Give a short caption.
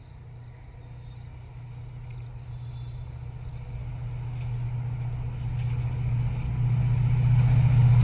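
EMD WDP-4D diesel locomotive, with its two-stroke V16 engine, approaching: a low steady engine drone grows louder over the last two-thirds, ending in a loud close pass with a brief horn note that slides down in pitch.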